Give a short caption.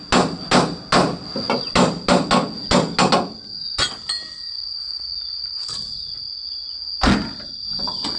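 Hammer blows on steel at a car door hinge during a hinge-bushing replacement.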